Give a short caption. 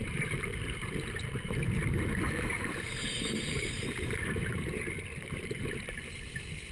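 Scuba diver breathing through a regulator underwater.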